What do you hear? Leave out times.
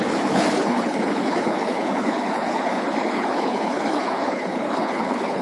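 CC201 diesel-electric locomotive and its passenger coaches passing at speed.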